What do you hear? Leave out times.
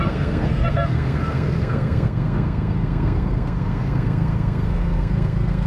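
Steady engine and road noise of a two-wheeler riding along a rough road.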